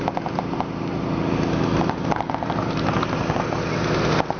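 Paintball markers firing quick strings of shots, rapid sharp pops in clusters, over a loud steady motor-like hum.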